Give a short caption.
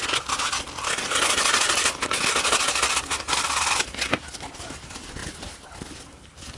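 A motorcycle brake caliper piston being hand-sanded with fine P2000 wet-and-dry abrasive paper to clean it up: continuous rapid rasping strokes with brief breaks.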